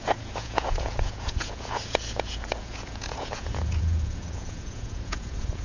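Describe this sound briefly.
Handling noise.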